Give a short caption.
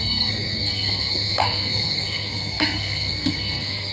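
Eating at a table: soft chewing and mouth sounds.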